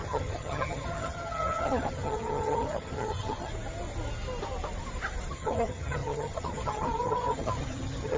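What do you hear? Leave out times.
A flock of Rhode Island Red and local chickens clucking, with many short, overlapping calls scattered all through.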